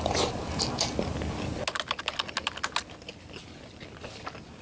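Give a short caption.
Close-miked mouth sounds of a person chewing and biting grilled street food with rice: wet smacking and crunchy snaps with sharp clicks.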